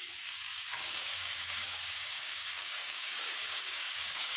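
Mustard oil sizzling in a frying pan around pieces of potato and pumpkin and freshly added green peas: a steady hiss that grows a little louder.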